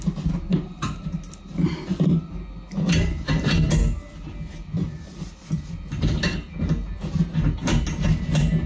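Hands working pipe fittings at a hole in a plasterboard wall: irregular clicks, knocks and scrapes, the loudest about two and four seconds in, over a low steady hum.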